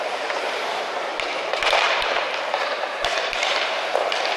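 Sharp clacks of hockey sticks and pucks on ice and boards, several close together around one and a half seconds in and two more about three seconds in, over a steady scraping hiss of skates on ice.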